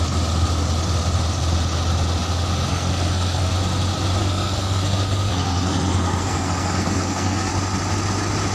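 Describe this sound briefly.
Tractor-driven wheat thresher running steadily under load, the tractor engine and the thresher's spinning drum and belt pulleys making a constant low drone with a steady high whine.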